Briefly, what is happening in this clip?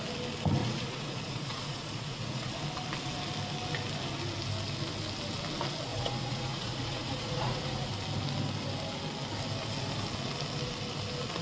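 Hot oil sizzling faintly in the wells of an unniyappam pan as jackfruit unniyappam fry, with a few light clicks.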